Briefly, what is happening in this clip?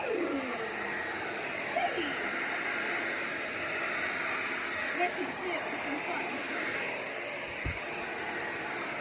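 Hand-held hair dryer running steadily, blowing air across wet acrylic paint to spread the white over the colours in a Dutch pour.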